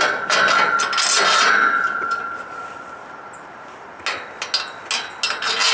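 Steel threaded rod being handled as a nut and washer are fitted to its end: a grating metal scrape with a steady ringing note for the first two seconds, then several short metallic clicks and clinks from about four seconds in.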